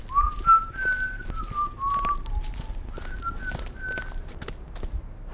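A person whistling a short tune of held notes with small slides between them, over footsteps on concrete. A brief rustling noise comes near the end.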